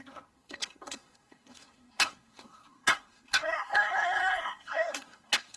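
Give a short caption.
Metal ladle clinking and knocking against an aluminium pot as raw fish and chopped herbs are stirred, in many sharp irregular strikes.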